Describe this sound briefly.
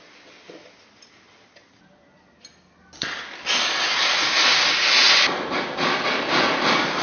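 Jeweller's piercing saw cutting through a thin metal plate on a wooden bench pin: rapid back-and-forth strokes in long runs broken by short pauses.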